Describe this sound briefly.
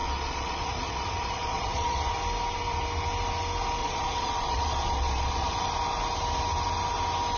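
Small handheld hair dryer running steadily while blowing a kitten's fur dry.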